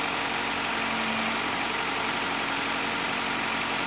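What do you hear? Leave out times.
Case 580M backhoe's four-cylinder diesel engine running steadily at idle, its tone swelling slightly now and then.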